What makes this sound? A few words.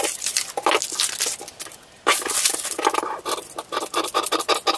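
scissors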